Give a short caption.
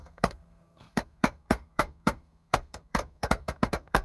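Claw hammer driving roofing nails through metal skylight counter flashing into the roof.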